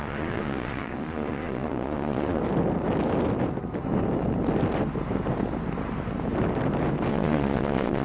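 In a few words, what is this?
jet airliner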